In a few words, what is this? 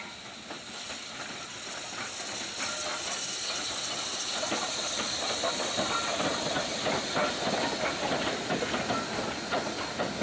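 steam train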